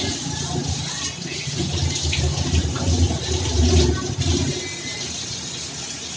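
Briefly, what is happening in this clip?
A cat eating wet food from a plastic tray: wet chewing and licking sounds.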